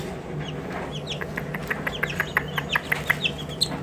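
Young chicks peeping: many short, high cheeps, several a second, from a small brood of two- to four-week-old chicks.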